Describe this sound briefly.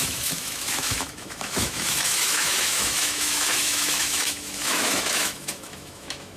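Rustling of gift packaging and scattered clicks and knocks as a person handles things and gets up and moves about.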